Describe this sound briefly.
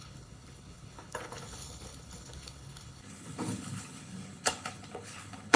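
Parotta frying in ghee on a flat nonstick tawa, a steady soft sizzle, with a wooden spatula scraping and tapping against the pan.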